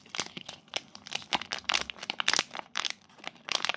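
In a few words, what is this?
plastic wrapper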